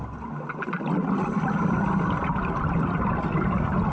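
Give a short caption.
Water gurgling and bubbling, with a fine crackle throughout.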